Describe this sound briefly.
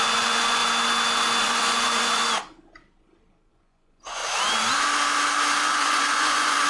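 Handheld power drill with a 2.5 mm bit drilling out screw holes in a 3D-printed plastic fan shroud.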